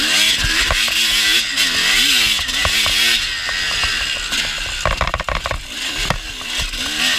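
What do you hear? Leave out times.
Kawasaki KX250 motocross bike's engine being ridden hard, revving up and dropping off again and again as the throttle opens and closes.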